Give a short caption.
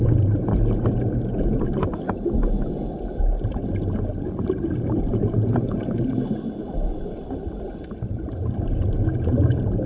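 Scuba diver breathing through a regulator underwater.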